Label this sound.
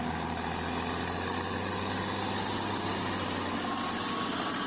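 tractor engine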